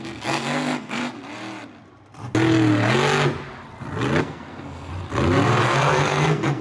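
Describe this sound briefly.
Monster truck engines revving hard and easing off again and again as the trucks race.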